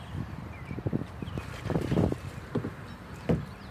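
Wind buffeting a phone microphone, irregular low rumbles with a few knocks, with faint bird chirps in the background.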